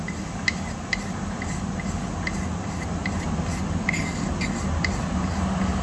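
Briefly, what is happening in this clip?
Soft scraping and scattered light clicks of a small utensil against a miniature metal bowl as batter is scraped out and poured, over a faint low hum.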